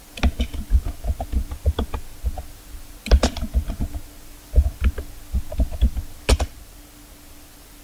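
Typing on a computer keyboard: irregular key clicks in quick runs with short pauses, stopping about six and a half seconds in.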